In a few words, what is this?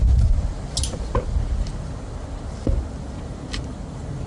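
knocks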